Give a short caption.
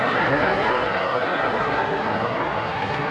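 Airbus A340-300's four CFM56 jet engines heard from afar as a steady rushing roar while the airliner lands.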